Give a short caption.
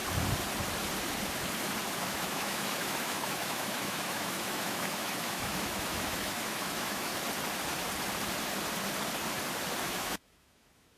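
Stockghyll Force waterfall rushing: a loud, steady noise of falling water.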